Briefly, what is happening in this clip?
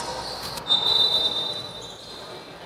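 Indoor basketball game ambience: a basketball bouncing on the court over crowd noise.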